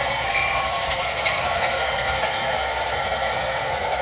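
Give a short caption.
Sound-decoder diesel horn on an O scale model GP7 locomotive blowing the grade-crossing signal: two long blasts, a short one and a long one. Under and after it the locomotive's steady running sound carries on.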